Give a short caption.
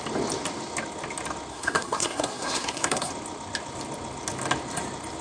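Water dripping and splashing irregularly into a plastic tub fed by hoses, small sharp drops at uneven intervals, with a faint steady tone underneath.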